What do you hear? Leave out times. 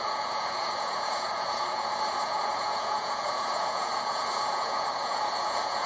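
CSX freight train rolling across a steel truss railroad bridge: a steady, unchanging noise of wheels on rail.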